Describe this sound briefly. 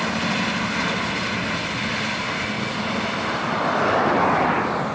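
Airbus A320-family jet's twin turbofan engines passing close on the runway.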